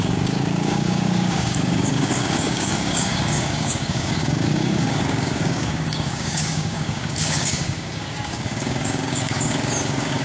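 Small motorcycle engines running at low speed close by, louder for a moment about four and a half seconds in as one moves near, under the chatter of a crowd.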